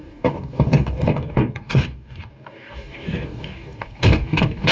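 Short, sharp clicks and knocks as a cordless impact driver works at a rusted-in screw on an oven's fan element cover, trying to break it loose. There are several strokes in the first two seconds, a quiet rustle, then a louder group near the end.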